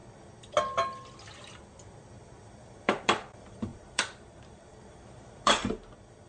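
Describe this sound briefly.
Soy sauce and vinegar brine coming up to heat in a stainless steel pan on a gas burner: scattered sharp pops and ticks, some with a short metallic ring, over the low steady noise of the flame.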